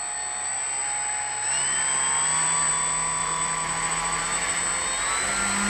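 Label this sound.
electric motor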